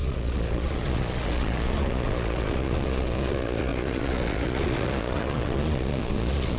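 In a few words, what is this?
ocean surf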